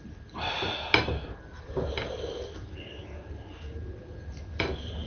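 Eating close to the microphone: tableware clinking sharply twice, about a second in and near the end, between soft noisy eating sounds.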